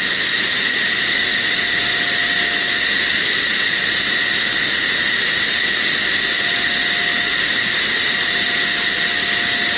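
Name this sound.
jet engine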